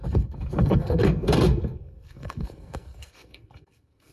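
Rubbing, scraping and clicks close to the microphone, loudest in the first two seconds, then a few faint clicks: handling noise as the camera is moved.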